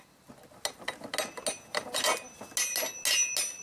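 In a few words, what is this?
arc welder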